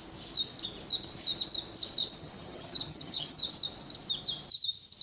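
Songbirds chirping fast and continuously: a rapid string of short, high notes, each sweeping downward, several a second.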